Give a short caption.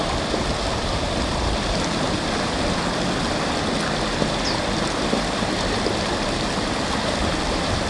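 River water pouring and splashing over a small concrete step in the stream, a steady rushing noise.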